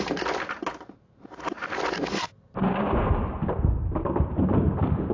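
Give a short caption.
Two loud noisy bursts.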